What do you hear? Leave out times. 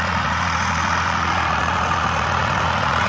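Indo Farm tractor's diesel engine running steadily as it pulls a laser land leveller.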